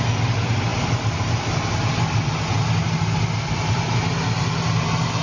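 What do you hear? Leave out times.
Business jet turbofan engines at close range, a steady rushing noise with a high whine, in several cut-together clips that change abruptly.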